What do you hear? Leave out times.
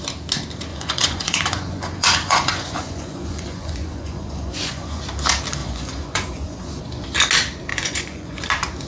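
Irregular clicks and taps from a handheld TV remote control being pressed and handled, about a dozen scattered over the stretch. The buttons are being pressed over and over because the remote isn't responding.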